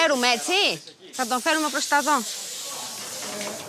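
A person's voice speaking for about two and a half seconds, then a steady hiss.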